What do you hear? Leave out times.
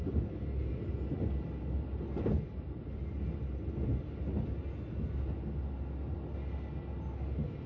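KiHa 185 diesel railcar of the A-Train running along the line: a steady low rumble with irregular clacks and knocks from the wheels on the track.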